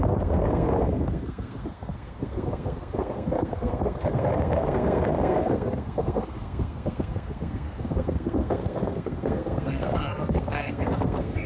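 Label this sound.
wind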